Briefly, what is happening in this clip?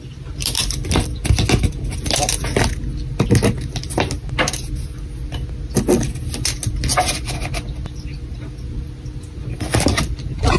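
A glossy paper leaflet being handled, crinkling and rustling in a string of short strokes.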